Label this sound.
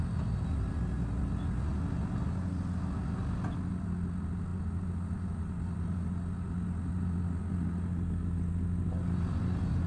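excavator engine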